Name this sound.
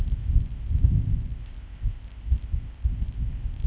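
insect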